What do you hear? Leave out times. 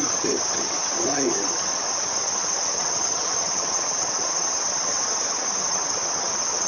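Steady high-pitched chorus of singing insects.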